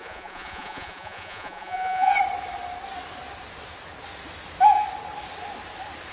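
Steam locomotive whistle sounded twice as the engine approaches: a blast of about a second, then a second, sharper-starting and louder blast a few seconds later.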